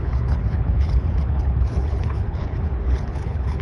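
Scissors cutting paper: a string of faint, irregular snips with paper rustling, over a steady low hum.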